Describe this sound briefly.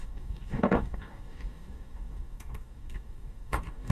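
Plastic computer case and circuit board being handled and set down, giving scattered light clicks and knocks.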